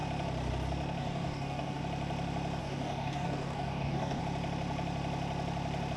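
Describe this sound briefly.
Compact tractor's diesel engine running under loader work, its pitch shifting up and down several times as the hydraulics lift with a log grapple.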